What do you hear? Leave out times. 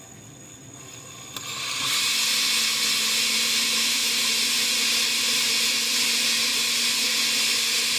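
Oster glass-jar blender running, mixing a liquid flan batter of eggs, milk and cheese.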